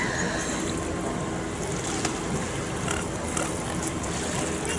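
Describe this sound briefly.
Steady lakeside ambience: a continuous wash of wind and small waves lapping at the shore, with faint distant voices.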